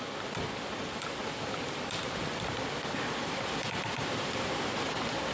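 Sharp plastic clicks from an ASUS U32U laptop as it is operated: a few single clicks spaced out, then a quick run of four about three and a half seconds in, over a steady hiss.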